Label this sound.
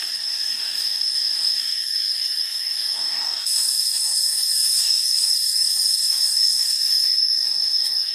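insects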